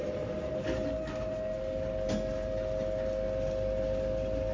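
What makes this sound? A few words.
vehicle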